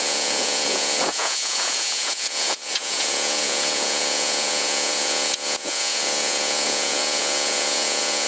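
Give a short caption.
Woodland Mills HM122 portable bandsaw mill running: the gas engine comes up to speed with the blade spinning free.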